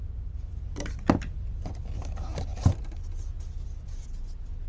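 Plastic GoPro accessories being handled and set down: a handful of sharp clicks and taps, the two loudest about a second in and just before three seconds in, over a low steady hum.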